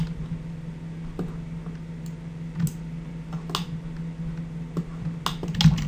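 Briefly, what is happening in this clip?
Computer keyboard and mouse clicks: scattered taps in short clusters, over a steady hum.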